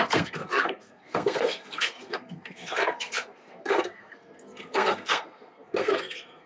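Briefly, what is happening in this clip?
Spoons scraping and tapping inside foam takeout food containers as two people eat, in irregular short clicks and scrapes.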